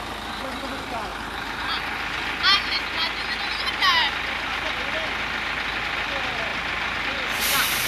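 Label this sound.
truck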